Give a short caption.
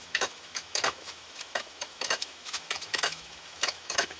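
Adjustable wrench clicking and clinking against the hose end's nut as the wrench is turned and repositioned, threading the -AN fitting down until the nut seats.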